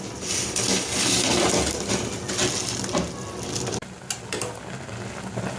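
Instant ramen noodles being broken up and stirred in a stainless steel pot of boiling water, with a few sharp knocks of a spoon against the pot and a louder splashing stir about a second in. It goes quieter about two-thirds of the way through.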